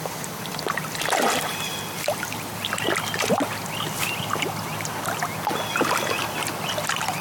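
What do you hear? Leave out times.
Mostly quiet, broken by occasional faint water splashes and sloshes from a dog wading in shallow pond water after catfish.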